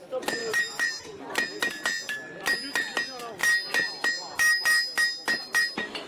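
Blacksmiths' sledgehammers striking a workpiece on an anvil in turn, a fast run of ringing metal blows at about three or four a second.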